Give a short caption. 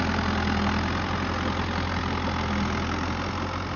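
1982 John Deere 450C crawler dozer's 70 hp John Deere 300 series diesel engine running steadily as the dozer drives.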